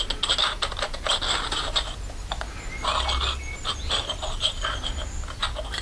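Light, irregular clicks and small scrapes of a lawnmower carburettor and its brass float being turned over and handled in the hands.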